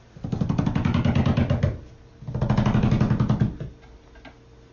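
Tabby cat purring loudly in two long bouts, a fast rattling purr broken by a short pause for breath, as it begs for food.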